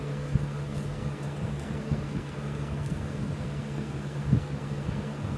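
Steady machine hum in a small room, with a few faint light clinks of thin metal necklace chains being untangled by hand and a couple of soft knocks.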